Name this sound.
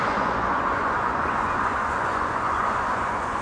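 steam locomotive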